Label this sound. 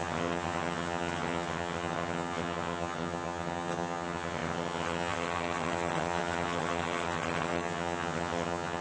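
surf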